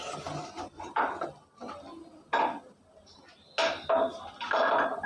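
Perforated steel skimmer clinking and scraping against a frying pan several times as fried pastries are lifted out of the oil.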